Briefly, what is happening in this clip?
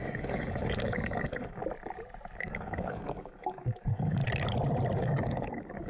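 Scuba diver's breathing heard underwater through the camera housing.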